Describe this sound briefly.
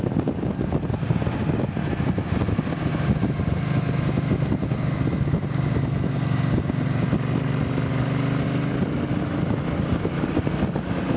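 Motorcycle engine running steadily at road speed under heavy wind noise, its note rising and falling a little with speed.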